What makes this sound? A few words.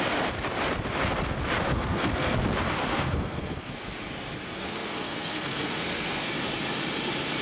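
jet engine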